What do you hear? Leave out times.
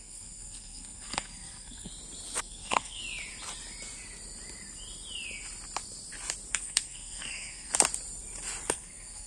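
A steady high-pitched chorus of insects.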